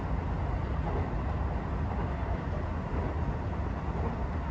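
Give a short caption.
Tokyo Metro 18000 series electric train running at speed, heard from the driver's cab: a steady rumble of wheels on rails.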